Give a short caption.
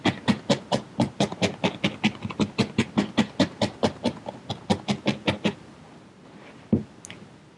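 Felting needle stabbing repeatedly through wool into a foam pad.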